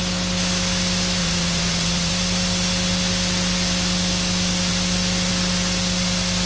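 Steady low electrical hum with a fainter higher tone over an even hiss, unchanging: noise of the recording itself, with no sound of the truck.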